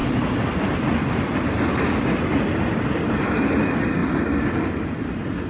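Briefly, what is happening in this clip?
Freight work train of flatcars loaded with track-maintenance machines rolling past.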